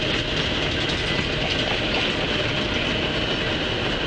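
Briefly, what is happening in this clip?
Double-stack intermodal freight train's container well cars rolling past at steady speed: a continuous rumble and clatter of wheels on the rails.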